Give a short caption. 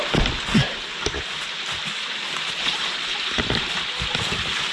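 Footsteps scuffing through dry fallen leaves and over stones.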